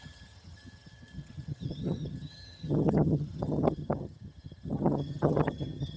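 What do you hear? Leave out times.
Temple wind bells ringing on and on in a high, steady tone, with wind gusting and rumbling on the microphone.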